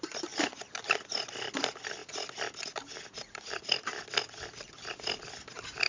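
Bow drill: a wooden spindle grinding in a wooden hearth board as the bow is sawn quickly back and forth, a rhythmic scraping of about four strokes a second with short high squeaks. The friction has the hearth just starting to smoke.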